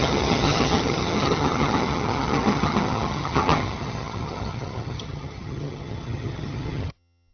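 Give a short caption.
Electric multiple-unit train running past the platform at speed.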